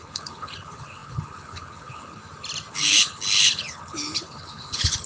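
Common mynas calling: scattered short chirps and whistles, with two loud harsh squawks about three seconds in.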